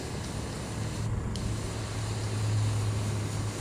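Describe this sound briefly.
Master Airbrush airbrush hissing as it sprays paint. The hiss drops out briefly a few times as the spray is stopped and restarted.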